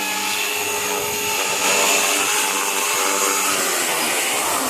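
JR Forza 450 electric RC helicopter hovering low with a steady whine from its motor and rotors as it comes in to land at the end of a three-minute flight.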